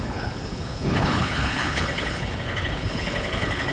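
Steady background room noise and hiss in a pause between speakers, with a brief swell of broad noise about a second in.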